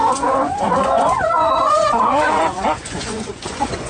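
Domestic hens clucking in a wavering, drawn-out call for about three seconds, then falling quieter.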